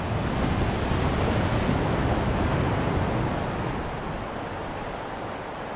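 Sea surf washing on the shore: a steady hiss of waves that swells about a second in, then eases off a little.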